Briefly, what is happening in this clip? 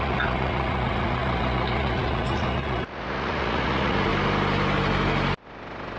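Farm tractor engine running steadily as the tractor drives, a constant low hum.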